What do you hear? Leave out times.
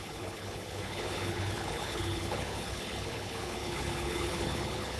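iRobot Roomba i7 robot vacuum running as it drives across the floor.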